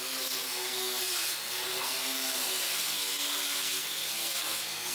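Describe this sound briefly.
Handheld power grinder sanding over the steel of a scrap-metal sculpture: a steady abrasive hiss, with the motor's hum wavering up and down in pitch as the tool is pressed and eased against the metal.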